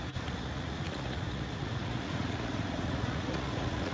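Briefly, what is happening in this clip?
Steady outdoor background din: a low, even rumble like distant road traffic, with faint indistinct voices.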